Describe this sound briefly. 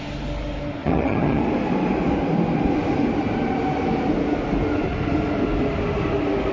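Madrid Metro series 8400 electric train running through the platform, with rumbling wheels and a motor whine that falls slowly in pitch.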